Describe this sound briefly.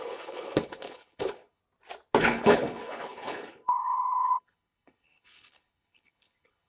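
Handheld electric heat gun blowing.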